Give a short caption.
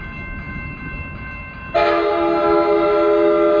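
Amtrak Pacific Surfliner cab car's multi-chime horn sounding the grade-crossing signal, two long blasts, a short one.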